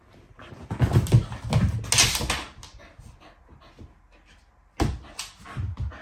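A puppy playing rough with a rope toy on a leather sofa and getting down to the floor: soft thumps, scrabbling and the rub of paws and body on leather. There is a louder scuffle about two seconds in, a pause, then a sudden knock.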